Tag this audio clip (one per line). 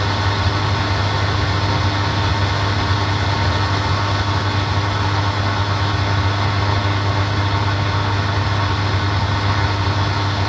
faint
hiss
interference
longwave
noise
radio
shortwave
signal
tube